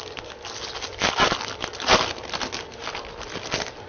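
Foil wrapper of a Topps Chrome trading-card pack being torn open and crinkled in the hands: a run of sharp crackles, loudest about one and a half and two seconds in.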